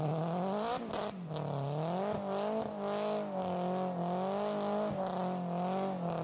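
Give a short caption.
Mazda RX-7 engine held at high revs during a burnout, its rear tyres spinning.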